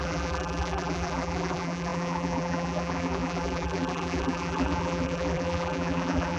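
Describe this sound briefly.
Pauny 280A tractor's diesel engine idling steadily.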